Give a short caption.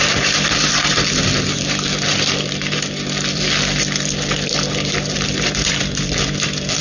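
Tissue paper crinkling in quick, irregular crackles as hands work open a tissue-wrapped package sealed with a sticker, over a faint steady low hum.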